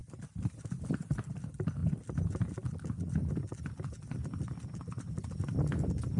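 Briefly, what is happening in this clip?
Hooves of ridden horses clip-clopping on a dirt track: a steady, continuous run of hoof strikes.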